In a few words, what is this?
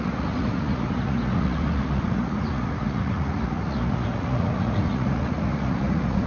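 ambient noise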